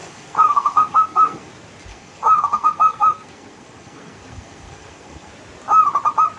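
Zebra dove (perkutut) singing: three short phrases of quick, clipped cooing notes, about six notes to a phrase. The first two come close together and the third follows after a longer pause.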